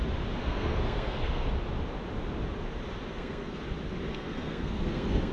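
Sea surf breaking and washing on a pebble beach, a steady rush of waves, with wind buffeting the microphone.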